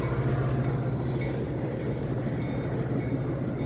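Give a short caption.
Metra commuter train rolling past: a steady low diesel drone under the rumble of the bilevel cars.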